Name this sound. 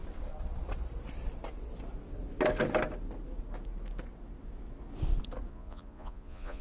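foliage rustling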